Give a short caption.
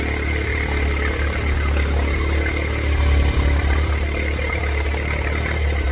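Yamaha Grizzly 700 ATV's single-cylinder engine pulling under load through a deep, muddy waterhole, with water splashing around the quad, heard from inside a waterproof camera housing.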